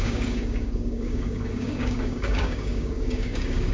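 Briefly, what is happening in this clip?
Original 1984 ZREMB 'Osiedlowy' passenger lift starting a ride.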